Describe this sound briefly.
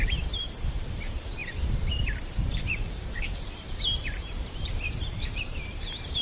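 Small woodland birds chirping and calling in quick short notes.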